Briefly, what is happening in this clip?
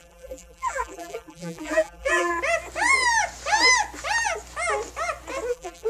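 Newborn German Shepherd puppies squeaking and whimpering as they jostle for teats to nurse.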